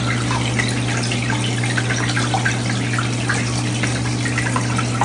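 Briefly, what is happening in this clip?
Water trickling and dripping in a turtle tank, with many small drips over a steady low hum.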